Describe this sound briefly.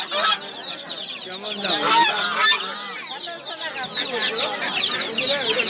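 Many chicks peeping in a dense, continuous high chatter, with hens clucking beneath it.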